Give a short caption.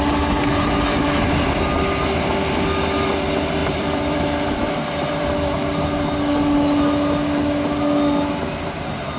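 Liebherr 746 crawler dozer's diesel engine running and working, with a steady tone that drops out and comes back several times as the machine changes load.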